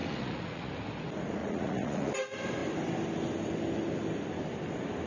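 Steady city road traffic noise from passing cars and a bus, with a faint vehicle horn tone heard twice, near the start and again about three seconds in. A short click about halfway through.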